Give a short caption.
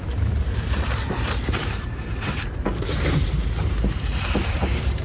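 Rustling of eggplant leaves and gloved hands handling the fruit: scattered soft clicks and brushing over a low steady rumble.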